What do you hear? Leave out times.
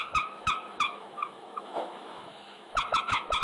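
Bird recordings played back one after another.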